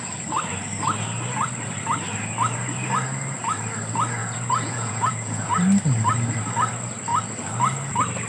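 White-breasted waterhen (ruak-ruak) calling: a short rising note repeated evenly, about twice a second. A steady high whine runs under it, with a faint low hum.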